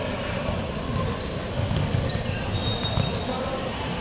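Futsal ball being kicked and bouncing on a hard indoor court, with several sharp knocks, and a sneaker squeaking briefly on the floor a little after three seconds in.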